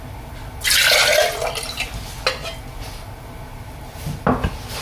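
Water splashing into a ceramic washbasin as a cup of practice water is emptied, about a second in, followed by a couple of sharp knocks near the end.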